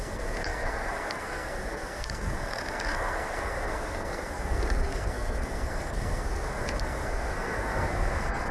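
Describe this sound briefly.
Wind rumbling on an outdoor nest-cam microphone, rising and falling in gusts, with a few faint ticks.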